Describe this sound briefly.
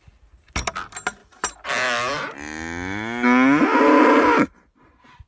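A cow mooing at close range.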